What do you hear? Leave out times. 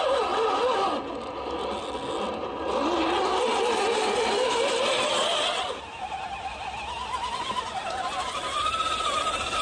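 Electric motor and gearbox of a 1/6-scale 6x6 RC crawler whining as it drives, the pitch rising and falling with the throttle.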